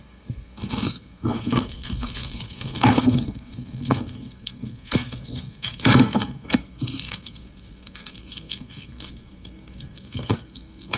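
Tangled thin metal bangle bracelets and chains clinking and rattling with rustling as they are pulled from a pile of jewelry and picked apart by hand. The clicks and rustles come irregularly, with the loudest clatter about five and a half seconds in.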